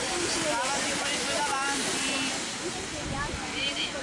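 Inline skate wheels rolling on a race track as a pack of skaters passes, under indistinct voices.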